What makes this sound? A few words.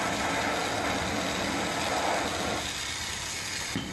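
torch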